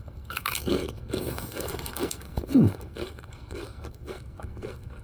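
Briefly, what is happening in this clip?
Potato-chip bag crinkling and chips crunching against each other as a hand rummages inside the bag and pulls one out: a scatter of short crackles and crunches.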